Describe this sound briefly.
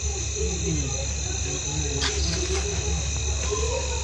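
Crickets calling steadily at night, several unbroken high trills layered together, over a low steady hum.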